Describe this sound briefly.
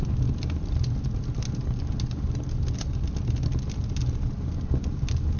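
Fire crackling.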